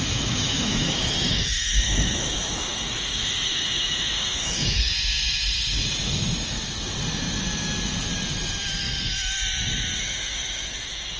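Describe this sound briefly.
Zipline trolley pulleys running along the steel cable: a loud, high hiss and whir with wind rumbling on the microphone.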